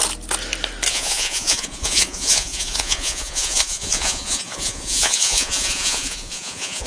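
Paper banknotes and clear plastic binder envelopes rustling and crinkling as cash is handled and slid into a pocket of a budget binder, with scattered small clicks and taps.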